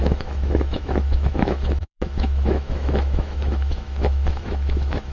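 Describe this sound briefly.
A mouthful of chalk being chewed close to the microphone: irregular crunching and wet mouth clicks over a steady low hum.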